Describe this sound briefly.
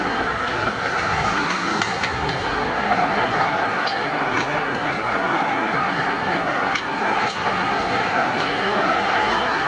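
Amsterdam street tram running along its street track amid city traffic.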